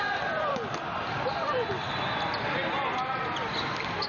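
Volleyball hall sounds: sneakers squeaking on the sport court and a sharp ball strike about three-quarters of a second in, with a few lighter ball contacts later, over steady background voices in a large hall.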